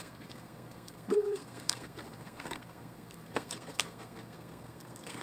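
A person eating a snack: faint, scattered crunching and mouth clicks, with a short hummed "mmm" about a second in.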